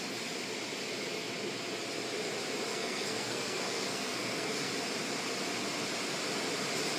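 Automatic car wash running around the car: water spray and spinning cloth brushes make a steady, even rushing noise, heard from inside the car.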